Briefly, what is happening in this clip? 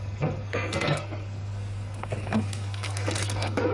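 Scattered light clicks and knocks of kitchen handling, a plate and small things set down and moved, over a steady low hum.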